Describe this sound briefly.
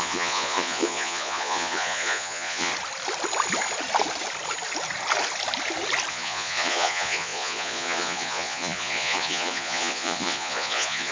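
Crowds of tilapia in a floating net cage splashing and gulping at the water's surface in a feeding frenzy: a steady wash of small splashes with scattered louder ones.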